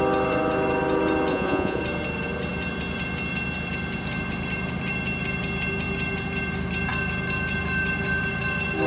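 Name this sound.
train horn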